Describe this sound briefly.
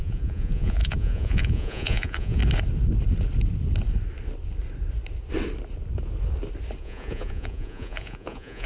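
Footsteps pushing through brush and undergrowth, with scattered snaps and rustles of twigs and a low, uneven rumble of wind and movement on the camera microphone.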